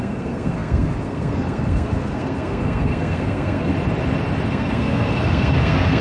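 Boeing 747's four jet engines at takeoff thrust: a deep rumble with a steady high whine above it, growing louder as the jet comes closer.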